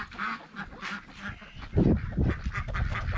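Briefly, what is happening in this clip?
Farmyard poultry calling over and over, a flock gathered to be fed scattered feed.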